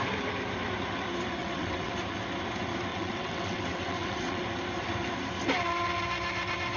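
Bambu Lab AMS filament unit whirring steadily as its feed motor draws the white filament back out of the P1S printer at a colour change. About five and a half seconds in, the whine shifts to a new, steadier pitch.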